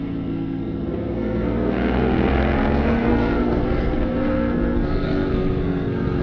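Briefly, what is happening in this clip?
Sport motorcycle engine running hard, its pitch repeatedly climbing and dropping as it revs out and changes speed, with wind noise on the microphone.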